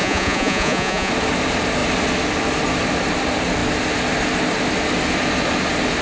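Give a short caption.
Combine harvester and grain-cart tractor engines running steadily while the combine's unloading auger pours wheat into the cart.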